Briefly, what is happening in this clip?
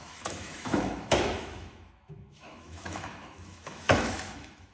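A puma handling and carrying a canister vacuum cleaner: irregular thumps and knocks of the vacuum's plastic body and hose against the tile floor and windowsill, with scraping and rustling in between. The vacuum is not running.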